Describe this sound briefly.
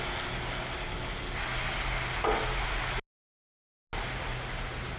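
Wheat puri deep-frying in hot oil in a steel kadai: a steady sizzle, with a few brief clicks along the way.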